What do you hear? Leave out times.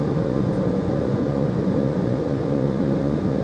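Steady cabin noise of an Embraer 190 airliner with its GE CF34 turbofans at idle while the aircraft holds before take-off: an even hum with a thin steady whine over it.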